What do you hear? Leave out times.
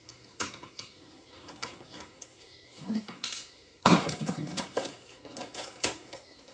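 Irregular clicks, taps and clatter of a screwdriver and loose screws on the sheet-metal cover of a stereo's disc drive as it is unscrewed and handled.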